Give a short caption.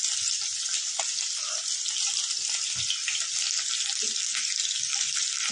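Freshly added chopped red onion sizzling in hot oil with cumin seeds and green chillies in a stainless steel frying pan: a steady frying hiss.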